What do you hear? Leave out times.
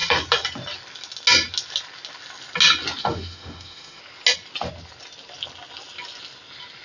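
Wooden spatula knocking and scraping against a granite-coated pan while stirring fried potato chips into a thick sauce, in about a dozen irregular strokes, with a faint sizzle between them.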